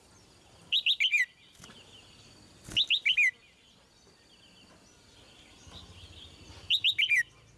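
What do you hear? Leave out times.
Red-whiskered bulbul calling.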